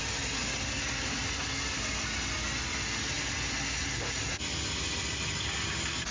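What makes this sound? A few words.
hiss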